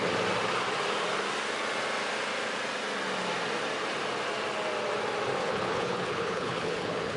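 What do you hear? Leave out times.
An engine running steadily at idle, with a wide, even hiss over it.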